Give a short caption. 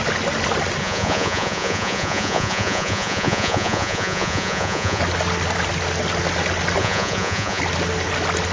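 A steady, even rushing noise, like flowing water, with faint held low tones underneath.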